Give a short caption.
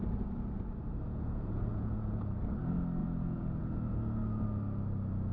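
2007 Suzuki V-Strom 650's V-twin engine running under way, its pitch falling and rising again several times as the rider rolls off, changes gear and accelerates, heard through a microphone inside the rider's helmet.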